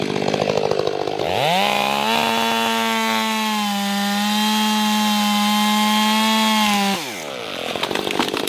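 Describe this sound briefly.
Chainsaw making the back cut through a walnut trunk.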